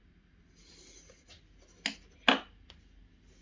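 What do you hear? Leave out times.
Small hard parts handled on a tabletop: a brief rustle.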